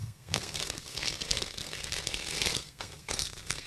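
Small clear plastic hardware bags crinkling as they are handled and opened, in irregular rustling spells with a few light ticks.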